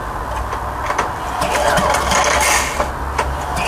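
A 1972 Briggs & Stratton 3.5 hp lawnmower engine being pull-started: the recoil starter is yanked twice, a rasping rush each time, and the engine turns over without catching.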